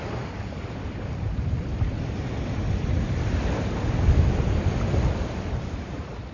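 Rushing noise of wind and sea surf, steady, swelling about four seconds in and easing off near the end.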